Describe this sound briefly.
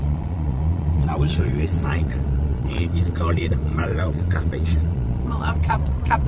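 Car cabin noise: the steady low rumble of the engine and tyres as the car drives along.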